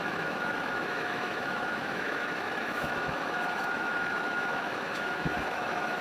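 A steady mechanical whir with a constant faint high whine, and a few faint taps in the second half.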